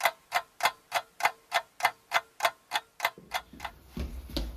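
A clock ticking, about four even ticks a second, stopping about three and a half seconds in.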